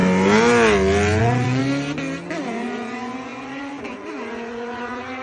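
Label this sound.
motorcycle engine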